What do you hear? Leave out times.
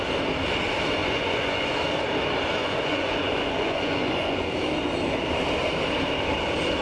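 Two Class 56 diesel locomotives, each with a Ruston-Paxman V16 engine, rumble deeply as they approach and pass.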